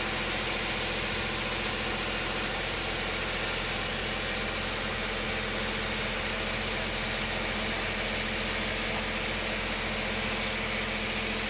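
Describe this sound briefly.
Shielded metal arc (stick) welding on a steel pipe joint: the arc crackles and hisses steadily. A steady engine drone runs under it.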